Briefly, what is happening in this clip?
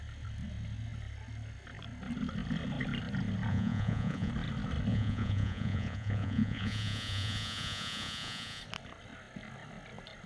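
Scuba regulator breathing heard underwater, a few slow breath cycles: short hissing inhales alternating with longer bubbling exhales.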